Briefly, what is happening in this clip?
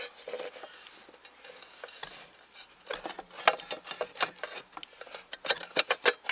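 Irregular clicks, taps and clattering of a 1986 Ford Mustang headlight housing being handled and fitted into the front header panel, in several bursts with pauses between.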